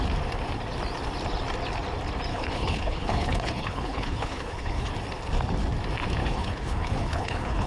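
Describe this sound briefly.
Mountain bike riding over a dirt and gravel track, with wind rumbling on the microphone, tyre noise, and scattered sharp clicks and rattles from the bike and loose stones.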